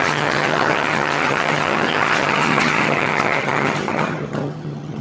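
Audience applauding, fading out about four seconds in.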